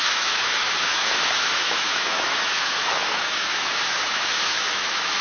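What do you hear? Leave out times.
Snow gun spraying water and compressed air into a plume of snow: a steady, high hiss.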